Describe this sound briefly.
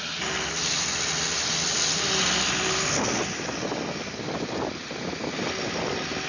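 Komatsu excavator's diesel engine running steadily.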